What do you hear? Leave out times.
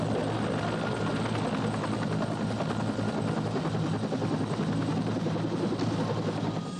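Helicopter flying, its rotor beating fast and steadily over the engine's hum.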